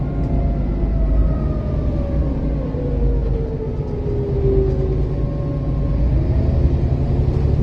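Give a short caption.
Volvo B7TL double-decker bus under way, heard from the upper deck: the six-cylinder diesel engine's steady low rumble, with thin whines from the driveline that rise and fall as its speed changes.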